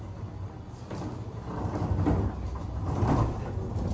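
OTIS hydraulic elevator doors sliding open, and a wheeled plastic bin cart rolling over the floor and into the car with an uneven low rumble that grows louder about a second in.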